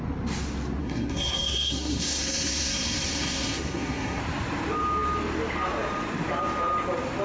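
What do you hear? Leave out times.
City transit bus engine running while under way, its pitch rising and falling as the bus speeds up and slows. It turns quieter later on.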